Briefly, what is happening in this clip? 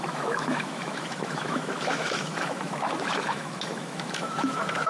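Geese honking.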